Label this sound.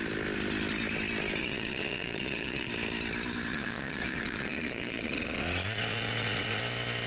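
chainsaw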